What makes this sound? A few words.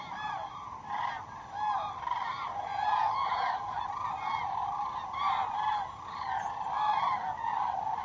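crane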